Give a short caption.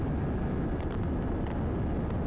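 2019 Yamaha R1's crossplane inline-four running at high speed under heavy wind rush over the bike-mounted microphone, its note shifting as the bike slows and drops from fourth to third gear.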